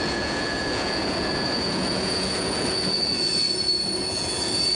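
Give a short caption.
Steel wheels of a freight train of tank cars squealing as they roll through a curve: a steady high-pitched squeal with a lower tone beneath it over the running noise of the cars, and short clacks at irregular intervals as wheels pass over the rail joints.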